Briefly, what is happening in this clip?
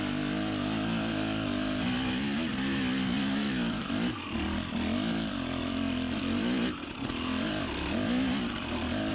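Motorcycle engine heard from the rider's position, revving up and easing off again and again while under way, with wind rushing over the microphone.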